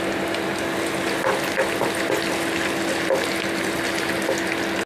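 Chopped onion sizzling in hot oil in a non-stick pan. From about one and a half seconds in, a spatula clicks and scrapes against the pan as the onion is stirred, and the sound cuts out briefly just before the end.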